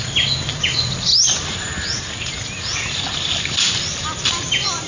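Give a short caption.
Outdoor ambience of birds and insects.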